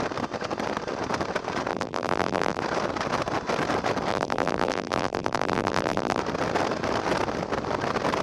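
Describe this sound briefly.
Steady wind rush and road noise from a motorcycle cruising at highway speed, heard through a camera mounted on the bike, with wind buffeting the microphone.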